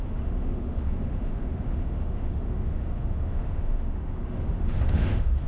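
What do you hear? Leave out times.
Scania S500 truck's 13-litre straight-six engine and road noise inside the cab, a steady low rumble while cruising at highway speed.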